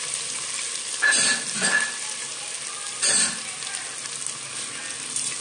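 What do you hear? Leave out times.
Sliced onions and ginger-garlic paste sizzling steadily in hot oil in a pressure cooker pot.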